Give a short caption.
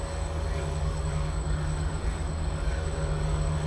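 Vaillant aroTHERM plus 7 kW air-source heat pump outdoor unit running with a steady low hum and a few held tones.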